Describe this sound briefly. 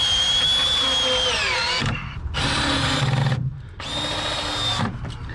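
Power drill driving screws into the wooden 2x framing of a fence, in about four short runs of motor whine.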